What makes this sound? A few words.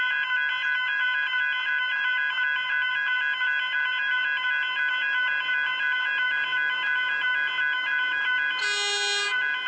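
level crossing bell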